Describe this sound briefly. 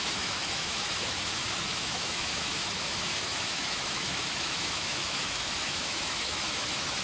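Steady rush of water from a small waterfall pouring into a pool.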